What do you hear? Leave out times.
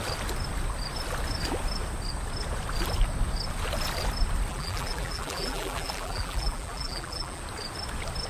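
Lake water splashing and trickling against a small wooden boat as hands reach in and pull at water lilies and weeds, with scattered crackles and a low rumble.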